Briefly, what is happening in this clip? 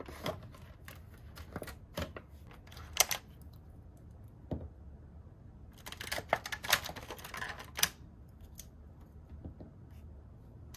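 Toy packaging being opened by hand: tearing and crinkling of cardboard and plastic, with many small sharp clicks and taps. The handling comes in bursts.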